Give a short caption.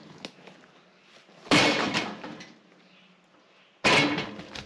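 Cut log rounds being dropped into a steel-mesh utility trailer.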